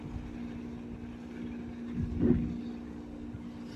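Steady hum of a boat engine, two held tones over a low rumble, with wind buffeting the microphone about two and a half seconds in.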